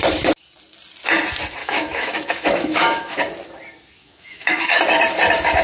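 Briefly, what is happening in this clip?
Flat spatula scraping and clattering on a dosa tawa as an egg dosa is folded and lifted. The scraping comes in short spells separated by pauses.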